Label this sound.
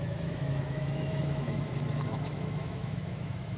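vehicle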